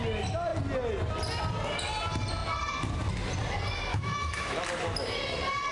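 Basketball game on a hardwood court: a ball bouncing and sneakers squeaking in short curved chirps as players cut and stop, with voices calling.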